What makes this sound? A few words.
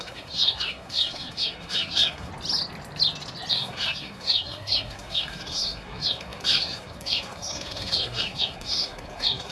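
sparrow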